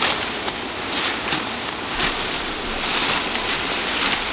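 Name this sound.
rice stalks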